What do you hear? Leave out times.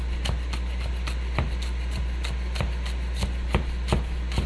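Kitchen knife chopping scallions on a wooden cutting board.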